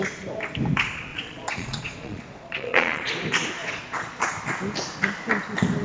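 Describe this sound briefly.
Table tennis ball clicking back and forth off the rubber bats and the table in short rallies, with people talking in the hall around it.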